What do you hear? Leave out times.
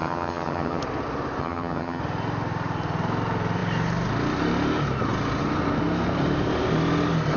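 Bajaj Pulsar AS150 motorcycle's single-cylinder engine running under way, rising in pitch as it accelerates several times, with wind noise on the microphone.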